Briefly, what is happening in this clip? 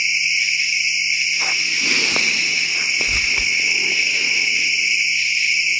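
Steady night chorus of crickets and other insects, a continuous high shrill.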